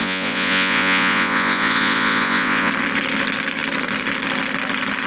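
A mud-run truck's engine running steadily, with no rise or fall in pitch.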